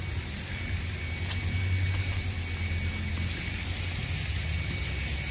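Low rumble of a motor vehicle's engine running nearby, swelling about one and a half seconds in and easing off near the end, with a faint steady high-pitched tone and a single click.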